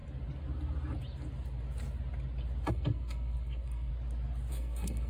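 Cat eating from a plate: a few soft clicks of chewing, about three seconds in and again near the end, over a steady low hum.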